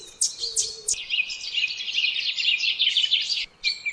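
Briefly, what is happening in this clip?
Birds chirping and singing without a break, a dense chorus of quick high chirps and trills.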